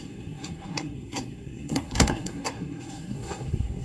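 Key-card lock and lever handle of a hotel room door clicking as the door is unlocked, a string of small clicks with the loudest, a click and thump, about two seconds in.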